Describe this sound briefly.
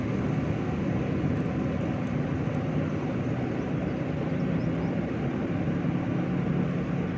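Heavy machinery at work: XCMG excavator engines running with an excavator-mounted vibratory hammer driving steel sheet piles, a steady mechanical rumble.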